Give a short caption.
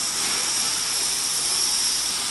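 Jumbo vertical flat glass washing machine running.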